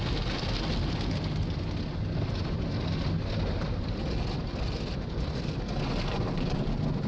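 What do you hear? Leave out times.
Automatic tunnel car wash heard from inside the car: water jets spraying and pattering on the windows and body, with a low rumble underneath.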